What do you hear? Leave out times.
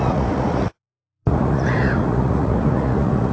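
Steady outdoor background noise with distant birds calling along the shore.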